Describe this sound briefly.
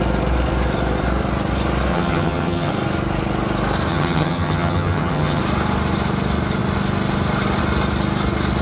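A motor-driven sugarcane juice press runs steadily as stalks are crushed between its steel rollers, making a continuous mechanical drone.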